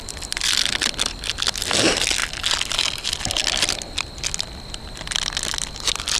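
Wrapper of a small ration chocolate bar being crinkled and torn open by hand: irregular crackling and crinkling.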